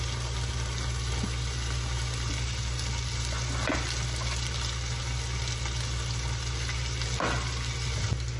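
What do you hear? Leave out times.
Turkey bacon sizzling in a nonstick skillet over a steady low hum, broken by scattered sharp taps and clatters of a utensil and shaker against the pan.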